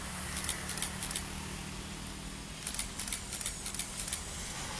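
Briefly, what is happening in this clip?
Camera shutter firing in several short runs of rapid clicks, over a steady low rumble of road traffic passing below.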